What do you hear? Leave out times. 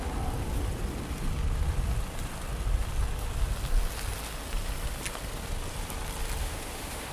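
Volkswagen Scirocco creeping along the kerb at walking pace: a steady low engine and tyre rumble with hiss.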